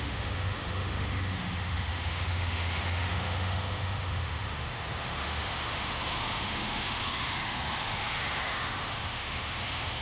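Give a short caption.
Road traffic on a wet road.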